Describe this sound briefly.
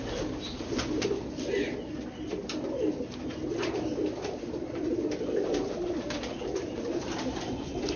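A loft full of domestic pigeons cooing continuously, many calls overlapping into a steady low warble, with a few scattered faint clicks.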